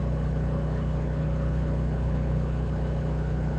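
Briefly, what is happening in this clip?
An engine runs steadily, powering a hydraulic log-loader crane on an ATV log trailer as it lifts and swings a log onto the trailer.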